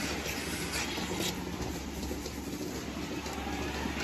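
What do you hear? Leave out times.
Milking parlour equipment running: a steady low hum with clicking, broken by several short hisses of air as milking clusters are put on the cows' teats.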